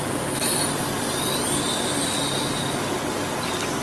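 A pause in the speech: a faint, steady hiss of room tone and background noise.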